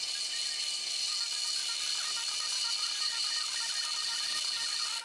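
Wire cup brush turning in a drill press and scouring a gear from a McCormick-Deering sickle blade grinder held against it. It makes a loud, steady, high scraping hiss that stops near the end.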